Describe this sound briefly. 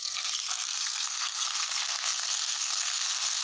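Ground green garlic paste sizzling steadily in hot oil in an aluminium pot, stirred with a silicone spatula.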